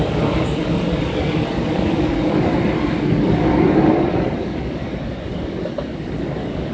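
Freight train of open wagons rolling away along the track, a low rumble that fades as it recedes, dropping off noticeably about four seconds in.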